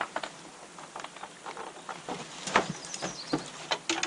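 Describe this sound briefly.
A canoe being hoisted up onto a person's shoulders.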